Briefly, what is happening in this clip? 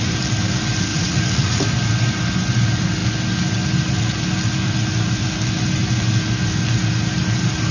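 Chicken, tofu and bean sprouts sizzling on a flat-top teppanyaki griddle, steady throughout, over a constant low hum.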